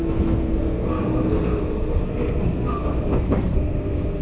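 Kintetsu electric commuter train running, heard from inside the driver's cab: a steady rumble of wheels on rail with a whine that slowly drops in pitch, and a few clacks.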